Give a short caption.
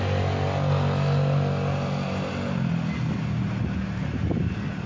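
Diesel engine of a train working under power as it pulls away from the platform.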